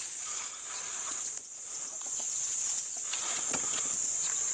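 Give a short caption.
Steady high-pitched chorus of insects, with irregular light splashes and knocks from a topwater frog lure being worked on the water and from the small boat.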